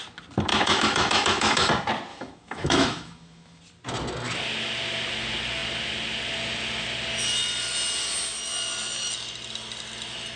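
A quick run of clicks and one sharp clunk as the table saw's rip fence is slid and locked. Then the table saw runs steadily, with a brighter hiss between about 7.5 and 9.5 seconds in as the blade rips half-inch Baltic birch plywood.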